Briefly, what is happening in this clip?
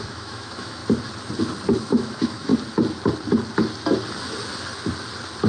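Chopped tomatoes and onions frying in an aluminium pot with a steady sizzle, while a wooden spoon stirs them and knocks against the pot in quick strokes.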